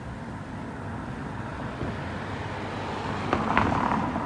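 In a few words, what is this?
road traffic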